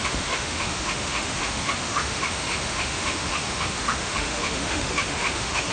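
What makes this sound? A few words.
bird chicks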